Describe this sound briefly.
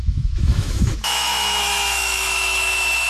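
A few knocks of handling wood.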